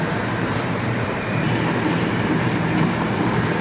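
Mini UV flatbed printer running while it prints: a steady mechanical hum and whir as the print carriage with its UV curing lamp passes over the phone case.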